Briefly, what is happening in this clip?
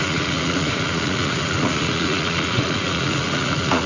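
Chopped mushrooms, onion and garlic sizzling steadily as they fry in oil in a nonstick pan. They are stirred with a silicone spatula, which knocks briefly against the pan a few times.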